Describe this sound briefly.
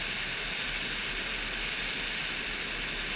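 Steady in-flight noise from a camera mounted on a motorglider's wing: an even rush of air with a constant drone, unchanging throughout.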